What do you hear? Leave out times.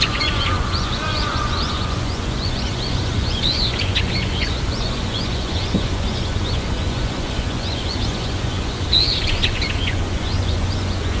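Small birds chirping and singing in scattered bursts over a steady low rumble.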